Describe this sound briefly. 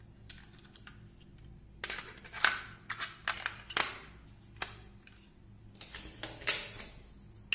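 Irregular clicks and taps of hard plastic parts being handled, snapped and screwed together as a toy rifle's housing and battery compartment are reassembled, over a faint steady hum.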